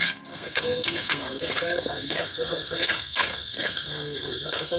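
A metal spoon stirring sliced onions and green chillies frying in oil in a black pot. The frying sizzles steadily, and the spoon knocks and scrapes against the pot in frequent sharp clicks.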